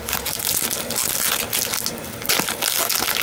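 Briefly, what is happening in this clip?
Foil wrapper of an Epoch J.League 2020 Update trading card pack being torn open and crinkled in the hands.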